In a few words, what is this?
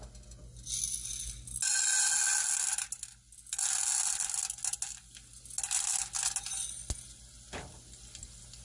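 saucepan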